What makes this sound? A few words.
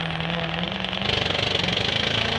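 diesel engine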